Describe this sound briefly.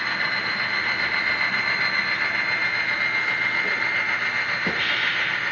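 N scale Atlas GP39-RN model diesel locomotive running along the track, its small motor giving a steady high whine.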